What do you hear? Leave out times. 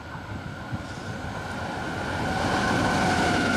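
Freight train of tank-container wagons passing close by at speed.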